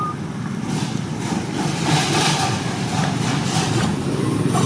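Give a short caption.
Outdoor background.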